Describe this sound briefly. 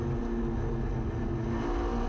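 Hillman Imp race car's four-cylinder engine at speed heard from on board, revs repeatedly climbing and dropping over a heavy low rumble.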